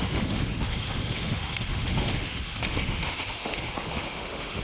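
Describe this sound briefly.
Enduro mountain bike riding down a rough trail: tyres rolling over dirt and rocks and the bike rattling and knocking over bumps, with wind noise on the microphone.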